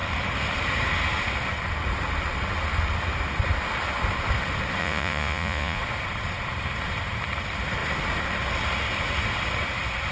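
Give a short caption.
Steady wind rushing over a body-worn camera's microphone during a parachute descent under an open canopy.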